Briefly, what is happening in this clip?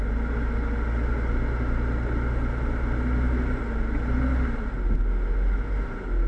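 Jeep Wrangler engine running off-road at low speed, heard from the front bumper, its pitch rising and falling with the throttle.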